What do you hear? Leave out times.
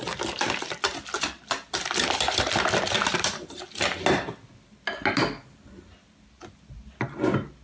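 Wire whisk beating flour into pancake batter in a stainless steel bowl: fast rattling and scraping of the wires against the metal in two long stretches. Between the stretches come a few sharp clinks of a metal spoon against the bowl as more flour is added.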